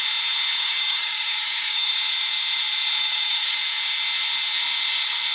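Metal lathe turning and cutting a steel 45 bar, its sound sped up sevenfold with the picture, so it comes out as a steady high-pitched whine with a thin tone.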